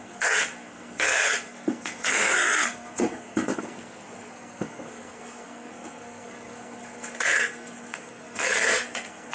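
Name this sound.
packing tape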